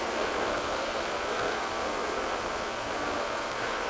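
Steady rushing of a river's current, an even water noise that doesn't change, with a low steady hum underneath.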